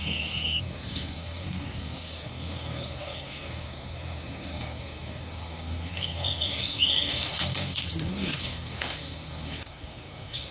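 Steady high-pitched insect chorus of crickets or cicadas, with a few short chirps near the start and about seven seconds in.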